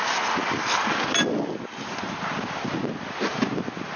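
Scraping and knocking as a bare engine block is turned over by hand on a wooden workbench, with one sharp metallic clink a little over a second in.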